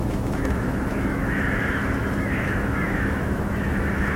berlin, plänterwald: spree - the city, the country & me: spree river bank
cracking ice of the frozen spree river, towboat maneuvers a coal barge into place, crows, distant sounds from the power station klingenberg
the city, the country & me: january 26, 2014
Berlin, Germany, January 2014